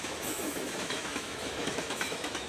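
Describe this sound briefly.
Freight cars of a CN freight train rolling steadily past: a continuous rumble and clatter of steel wheels on the rails.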